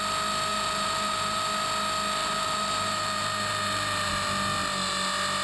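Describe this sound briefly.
Onboard sound of a Trex 450-clone electric RC helicopter in flight.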